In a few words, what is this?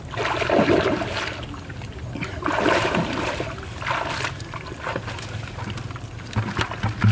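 water splashing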